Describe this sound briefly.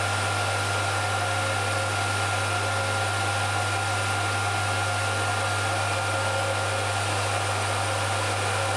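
Motor-driven wheel-cutting setup on a Schaublin 102 lathe running steadily as its cutter cuts teeth in a brass clock wheel: a steady hum with a thin high whine over it, and a few faint ticks.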